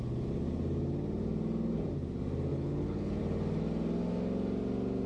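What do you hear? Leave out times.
Supercharged, cammed V8 of a Camaro ZL1 with its exhaust diverters fully open, effectively running off open headers with no restriction, heard from inside the cabin with the windows up while the car pulls away.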